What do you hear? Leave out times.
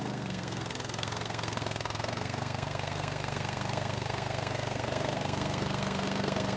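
Small engine of a remote-control tracked lawn mower running steadily while the mower drives about carrying a rider.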